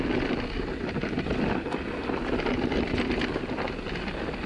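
Nukeproof Megawatt electric mountain bike rolling along a dirt singletrack: a steady crackle and rumble of the tyres on the ground, with frequent light rattling clicks from the bike.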